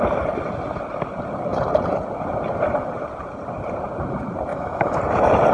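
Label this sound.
sea waves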